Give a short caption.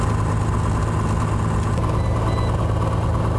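F1 EVO Rocket homebuilt aircraft's piston engine and propeller running steadily as the plane taxis, heard from inside the cockpit.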